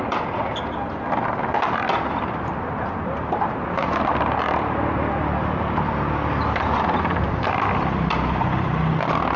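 Raqueta frontón rally: the ball smacks off the rackets and the front wall in sharp, irregular cracks, sometimes two in quick succession.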